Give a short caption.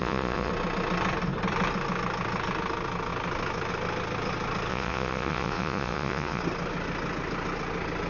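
Zetor Forterra 150 HD tractor's four-cylinder diesel engine idling steadily, freshly started.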